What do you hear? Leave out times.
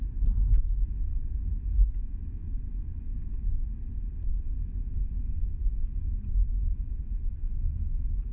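Car cabin noise while driving: a steady low rumble of engine and road heard from inside the car, with faint steady tones above it.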